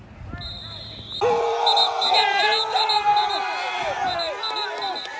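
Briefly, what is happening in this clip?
A football team shouting a chant together in a pregame huddle.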